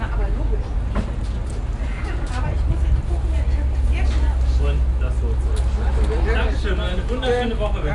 refrath, steinbreche, markplatz, stand fa flem
soundmap: köln/ nrw
mittags auf dem wochenmarkt - stand der familie flem
project: social ambiences/ listen to the people - in & outdoor nearfield recording